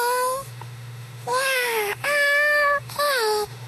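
A high-pitched voice holding long, wordless, drawn-out notes, four in all, each sliding a little up or down in pitch, over a steady low hum.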